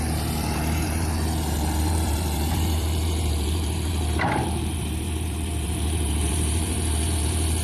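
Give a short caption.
A Caterpillar excavator's diesel engine running steadily, with three short sharp knocks.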